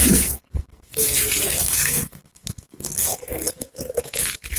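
Hands squishing and kneading a wet minced-chicken seekh kebab mixture in a glass bowl, in soft, irregular squelches, with a low thump right at the start.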